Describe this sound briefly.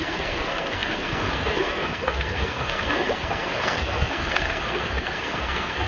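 Small waves lapping and washing over a rocky shoreline, a steady gurgling wash of water over stones.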